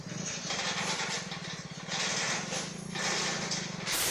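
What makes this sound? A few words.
truck engine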